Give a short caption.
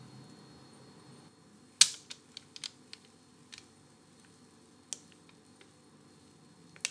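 A few sharp clicks and light taps of kitchenware.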